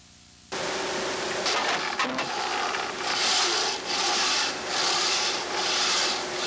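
Wind tunnel running: a loud, steady rushing noise with a constant low hum that starts abruptly about half a second in. There are a few knocks a little later, and a hiss that swells and fades about one and a half times a second.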